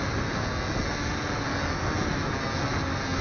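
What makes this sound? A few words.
RC plane motor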